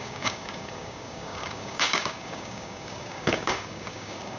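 A few short, sharp clicks over a quiet background: two faint ones near the start, then a loud click about two seconds in followed quickly by two softer ones, and another quick cluster of three about three and a half seconds in.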